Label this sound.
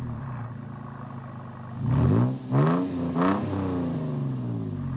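truck exhaust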